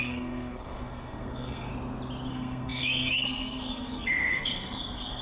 Приокский р-н, Нижний Новгород, Нижегородская обл., Россия - birds 1 nn
Nizhnij Novgorod, Nizhegorodskaya oblast', Russia, June 2016